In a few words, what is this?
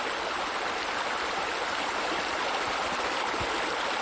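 waterfall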